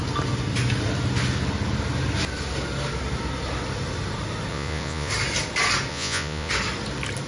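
An engine running steadily with a low hum, with a few sharp clatters near the end.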